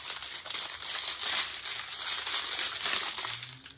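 Small plastic bags of diamond-painting rhinestone drills crinkling and rustling as they are handled and sorted, in uneven bursts.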